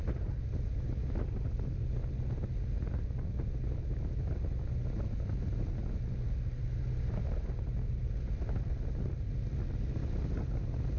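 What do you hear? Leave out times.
Piper J-3 Cub's engine and propeller droning steadily in cruise flight, heard inside the cockpit with wind noise on the microphone.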